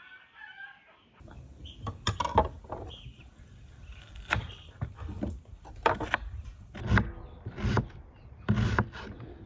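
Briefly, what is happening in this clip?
A kitchen knife chopping onion on a wooden cutting board.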